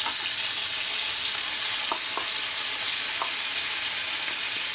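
Hot oil sizzling steadily in a nonstick kadai with bay leaves, dried red chillies, cumin seeds and tomato, as a wet ginger and green chilli spice paste is added. A few light clicks sound about two to three and a half seconds in.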